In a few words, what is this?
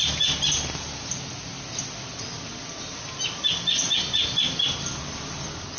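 bird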